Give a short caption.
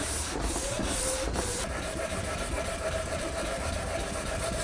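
Hand sander with fine 800-grit sandpaper rubbing back and forth on a wooden cutting board.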